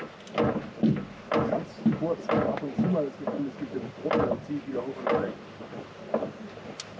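Irregular sharp clicks and knocks, roughly once a second, from hands working a bottle rigged to push fluid into the van's failing clutch hydraulic line, with some quiet talk.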